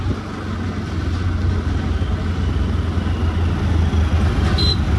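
Motorcycle engine running steadily while the bike is ridden in traffic, a continuous low drone with road noise, getting slightly louder after the first second. A brief high beep sounds near the end.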